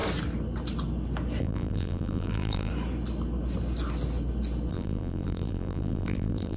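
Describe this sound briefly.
Metal ice cream scoop scraping into a tub of hard-frozen ice cream, with a few sharp clinks of metal on the container, the loudest one late on.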